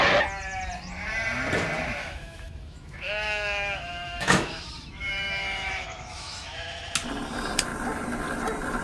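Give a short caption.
An animal bleating several times, each bleat wavering in pitch.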